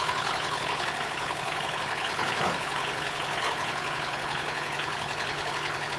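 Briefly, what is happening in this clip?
Compact tractor's engine running steadily while pulling on a strap tied to a large log.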